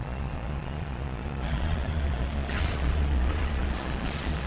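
Steady low rumble of industrial background noise, with several short hissing bursts between about three and four and a half seconds in.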